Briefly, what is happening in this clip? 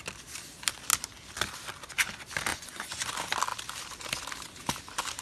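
Paper inserts and dividers being handled and fitted onto the rings of a pocket-size six-ring leather planner.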